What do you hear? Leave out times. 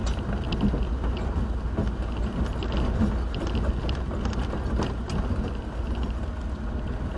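Steady low rumble of a moving vehicle, road and engine noise picked up by a dashcam microphone, with scattered faint clicks.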